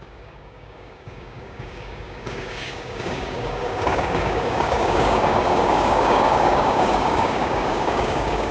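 A train passing, growing louder to a peak about midway and then fading away toward the end.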